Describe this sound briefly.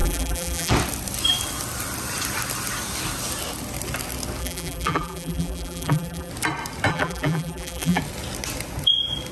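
Silicone spatula scraping and pushing fried rice out of a pan onto a serving platter.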